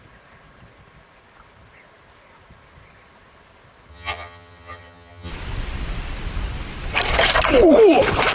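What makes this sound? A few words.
fish splash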